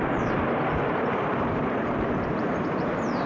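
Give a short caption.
Singapore Airlines Airbus A380's four Rolls-Royce Trent 900 jet engines running at high power as the aircraft rolls down the runway: a loud, steady roar.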